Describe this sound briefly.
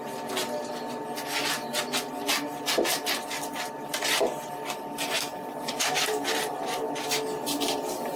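Wet mop worked over a tiled floor.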